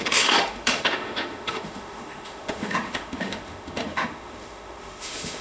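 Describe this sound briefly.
Irregular clicks, knocks and scraping from a wooden saw-guide jig being handled, its bolts worked by hand and with a screwdriver.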